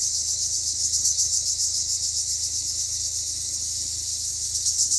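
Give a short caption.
Black cicadas singing: a loud, steady, high-pitched buzz with a fast pulsing texture that swells louder a few times. A few faint clicks.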